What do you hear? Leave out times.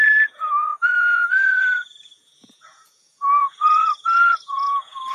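A person whistling close by in short clear notes, in three bouts of about six or seven notes each.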